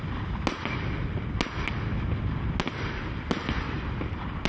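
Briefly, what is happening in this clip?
Mars Pyrotechnics 'The Godfather Part 2' firework barrage firing shot after shot.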